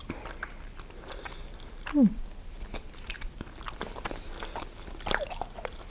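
Chewing and biting of soft potato-and-mushroom dumplings, with many small wet mouth clicks and smacks. A short falling "mm" hum comes about one and a half seconds in.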